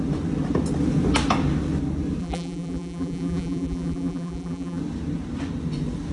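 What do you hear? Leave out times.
Two large knives rapidly chopping raw meat into mince on a cutting board: a dense, continuous run of knocks with a few sharper strikes here and there.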